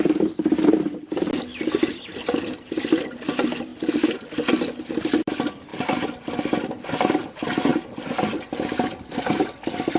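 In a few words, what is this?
yogurt churn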